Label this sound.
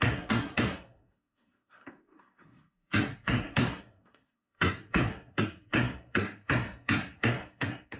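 hammer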